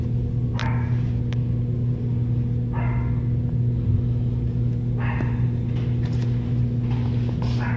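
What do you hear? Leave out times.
A steady low hum with overtones throughout.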